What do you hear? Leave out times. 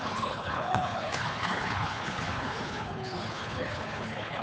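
Indoor volleyball rally: the ball slapping off players' forearms and hands in sharp, scattered hits that echo in a large gym, over indistinct players' voices.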